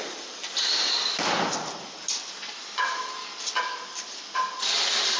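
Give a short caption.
Baseball bats hitting balls in an indoor batting cage.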